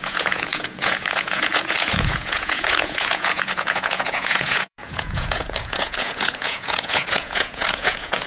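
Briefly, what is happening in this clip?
Handmade paper blind bag and the paper craft items inside crinkling and rustling as hands handle and open them, with some tearing of paper.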